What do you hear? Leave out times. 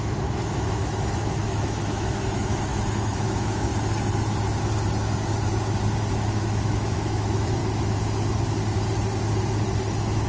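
New Holland combine harvester running steadily at an unchanging pitch, its diesel engine and machinery working while the unloading auger discharges threshed wheat grain.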